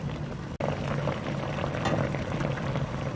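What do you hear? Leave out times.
Pot of water at a rolling boil with eggplant pieces in it on high heat, bubbling steadily, with a few sharp clicks of utensils against the pot.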